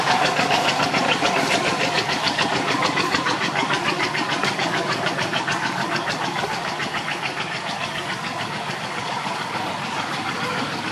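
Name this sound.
engine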